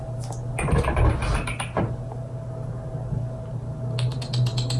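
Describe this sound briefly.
A person calling a cat with soft hissing 'pss-pss' and kissing-click sounds, mixed with the crinkle of plastic cat-treat wrappers being handled.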